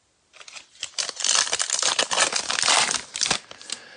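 Foil wrapper of a Playoff football trading card pack being torn open and crinkled, the crackling starting about a second in and stopping shortly before the end.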